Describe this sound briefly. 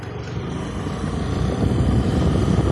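A two-wheeler's engine with road and wind noise while riding, a low rumble that grows steadily louder.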